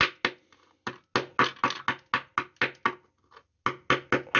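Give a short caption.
A knife chopping rapidly into the paper-and-foil winding of an old oil-and-paper capacitor, the blade knocking on the wooden bench beneath.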